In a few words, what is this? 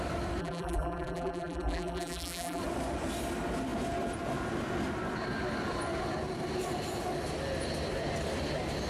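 freight train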